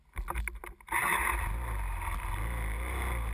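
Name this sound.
ATV engine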